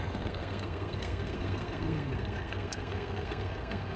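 A belt-driven Canedy-Otto drill press running with a steady electric-motor hum and a belt-and-pulley whir, with a faint click about three seconds in.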